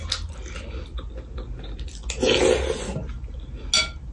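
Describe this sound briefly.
A metal fork and spoon clinking and scraping against ceramic plates while a person eats, with chewing sounds close to the microphone. Scattered short clicks and a few louder scrapes.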